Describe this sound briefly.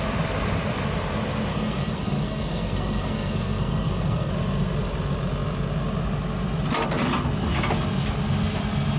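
JCB 220LC Xtra crawler excavator's diesel engine running steadily while the boom and bucket are worked hydraulically.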